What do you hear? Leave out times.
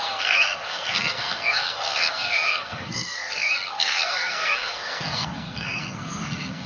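Many birds calling over one another, a dense mix of short chirping calls.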